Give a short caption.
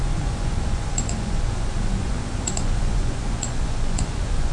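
Computer mouse buttons clicking: scattered sharp clicks, some in quick pairs, as layers are picked from a dropdown menu, over a steady low hum.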